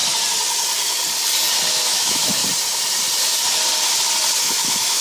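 Chrysler Voyager's 3.3-litre V6 engine running with HHO gas fed into its intake, given two light revs about one and a half and three and a half seconds in and idling between them. A hiss swells with each rev over a steady whine.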